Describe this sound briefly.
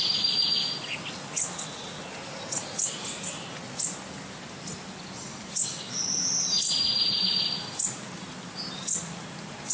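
Birdsong.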